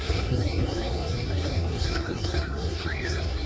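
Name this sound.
bird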